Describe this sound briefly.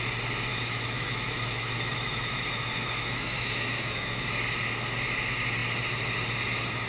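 Air spray gun hissing steadily as it atomizes paint onto a car's body panel.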